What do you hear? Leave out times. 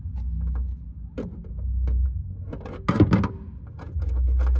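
Light metallic clicks and clinks from a steel mounting bracket and bolt being handled and fitted by hand.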